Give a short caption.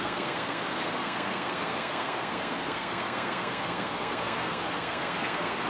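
Steady rush of water moving through an aquarium's circulation, an even hiss that does not change.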